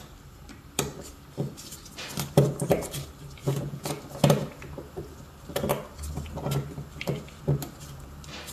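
Irregular light clicks and scuffs of gloved hands threading a small screw by hand onto a Glock recoil spring guide rod assembly.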